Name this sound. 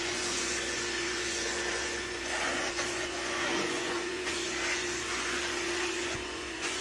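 vacuum cleaner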